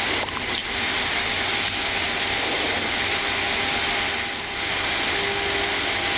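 Flight-deck noise of a Boeing 747-8F as its GEnx engines 3 and 4 spin up during start: a steady airy hum. A couple of soft clicks come about half a second in, and a steady low tone joins about four and a half seconds in.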